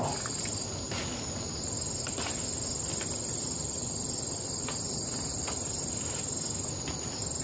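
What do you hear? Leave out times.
A steady, high-pitched chorus of insects trilling in the vegetation, with a few faint clicks and rustles scattered through it.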